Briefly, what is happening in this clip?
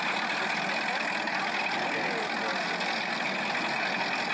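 Speedboat's engines idling steadily, an even, unbroken noise.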